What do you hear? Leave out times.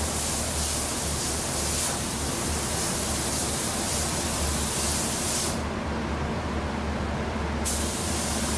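Gravity-feed spray gun hissing as it sprays clear coat over a car fender in long passes. The hiss cuts off abruptly as the trigger is released.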